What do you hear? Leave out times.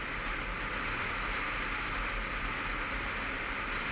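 Riding on a Honda CBF500's parallel-twin motorcycle, heard from a helmet-mounted camera: wind rush and engine, growing steadily louder as the bike picks up speed.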